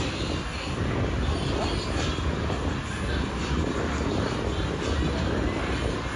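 Urban street ambience: a steady low rumble of traffic and city noise, with faint distant voices.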